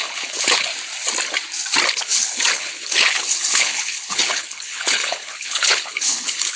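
Footsteps crunching on a path of dry leaves, twigs and grass at a steady walking pace, about one step every two-thirds of a second, with one sharper, louder crunch near the end.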